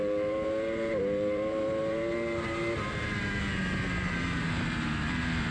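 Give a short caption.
Ducati sportbike engine at full race pace, heard from onboard.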